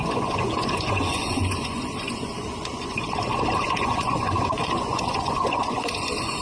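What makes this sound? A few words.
diver bubbles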